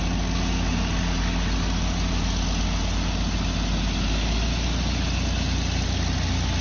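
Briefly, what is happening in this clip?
Diesel engines of two crawler dozers, an Allis-Chalmers HD-16 and a Caterpillar D8, running steadily as the machines push dirt with their blades.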